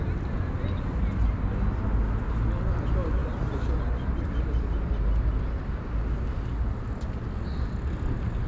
Platz der Deutschen Einheit, Hamm, Germany - in front of city library closed doors
lingering in front of the city library entrance, locked doors, usually it would be busy in and out here this time...
Nordrhein-Westfalen, Deutschland, 1 April 2020, ~17:00